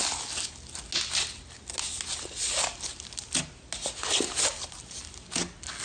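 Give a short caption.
Thick white slime with dark specks being squeezed, poked and pulled apart by hand, giving irregular bursts of crackling and tearing.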